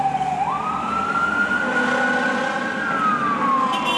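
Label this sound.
siren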